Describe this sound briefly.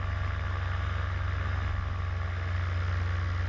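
Vittorazi Moster 185 two-stroke paramotor engine and propeller running steadily in flight.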